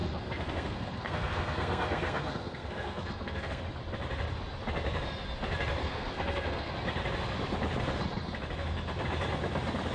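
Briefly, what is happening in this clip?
Freight train of covered hopper cars rolling past, its wheels clicking over the rail joints in a steady rhythm.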